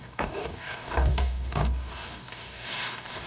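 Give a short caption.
A hardcover picture book being lowered and its paper pages flipped through by hand: rustling pages with several sharp knocks and a short low thud of handling.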